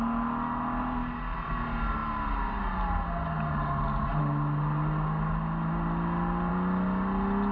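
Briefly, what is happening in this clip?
Porsche Cayman S's mid-mounted flat-six heard from inside the cabin at track pace over road and wind noise.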